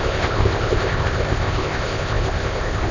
中路坑溪, 埔里鎮桃米里, Taiwan - Stream
Stream sound, birds sound
Puli Township, Nantou County, Taiwan, 16 September, ~11:00